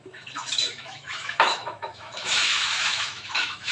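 Water splashing on and off, with a single sharp knock about one and a half seconds in.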